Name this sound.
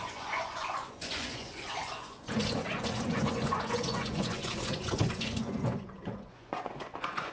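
sink tap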